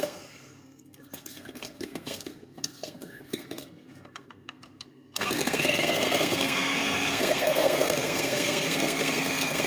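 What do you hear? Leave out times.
Electric hand mixer running steadily, its twin beaters whipping instant coffee, sugar and hot water into dalgona cream in a steel bowl.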